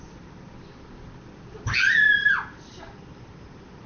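A child's single high-pitched scream, about two seconds in, held level for under a second and then dropping away.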